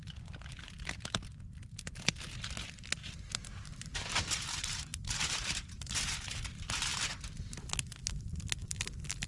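Campfire crackling and popping, with aluminium foil crinkling in bursts in the middle as a foil-wrapped packet is handled and set on the grate over the flames, all over a steady low rumble.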